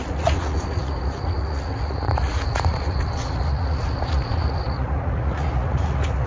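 A few soft footsteps on a leaf-strewn woodland path, with an insect's steady high trill from about half a second in until about four and a half seconds in, over a low rumble on the microphone.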